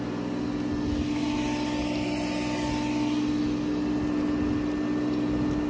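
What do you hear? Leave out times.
Sun Joe electric mulcher running with a steady motor whine. Its pitch sags briefly several times as compost material is pushed down the chute with the plunger and loads the cutter.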